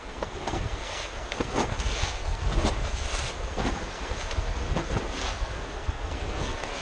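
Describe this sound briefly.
River current rushing and slapping against an inflatable raft, with sharp splashes throughout.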